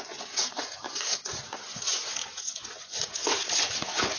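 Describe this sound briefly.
A cardboard cake mix box being opened and handled.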